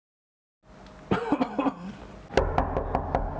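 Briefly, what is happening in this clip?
Knocking on a door.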